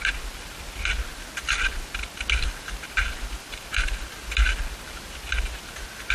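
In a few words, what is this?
footsteps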